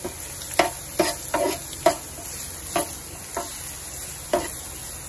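Diced potatoes and onions frying in oil in a granite-coated non-stick pan, stirred with a steel spoon: a steady sizzle with irregular scraping knocks of the spoon against the pan, about nine strokes.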